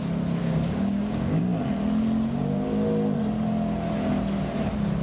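Ferrari F430's V8 running at a low idle with two quick throttle blips, the engine note rising and falling about one and a half seconds in and again around three seconds in.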